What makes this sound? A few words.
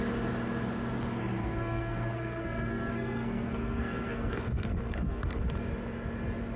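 diesel train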